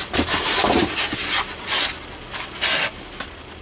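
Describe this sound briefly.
A cardboard box and its foam packing being handled while unpacking: irregular scraping and rustling of cardboard and packing.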